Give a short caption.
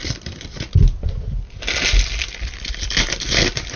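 Foil trading-card pack wrappers crinkling and tearing as packs are ripped open and handled.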